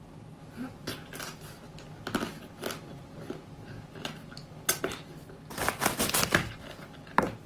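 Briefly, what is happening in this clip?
Close-miked biting and chewing of homemade ice cream bars in a thick, crispy purple coating, with sharp crackles as the hard shell breaks between the teeth and softer chewing of the ice cream inside.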